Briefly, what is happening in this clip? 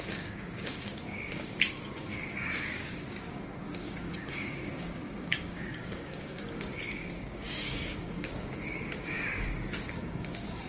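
Eating by hand from a steel plate: fingers mixing rice and fish curry, chewing and mouth sounds, and sharp clicks of fingers or food against the metal plate.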